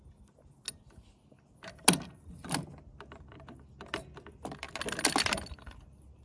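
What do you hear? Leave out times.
Scattered small clicks and rattles of a roof crossbar's mounting clip being handled against the roof rail.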